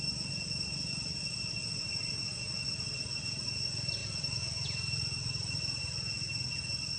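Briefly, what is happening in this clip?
A steady, high-pitched insect drone, unbroken, over a low background rumble.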